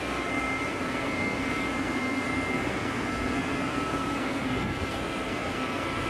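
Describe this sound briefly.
Bank of large axial cooling fans on a vacuum furnace's cooling unit running.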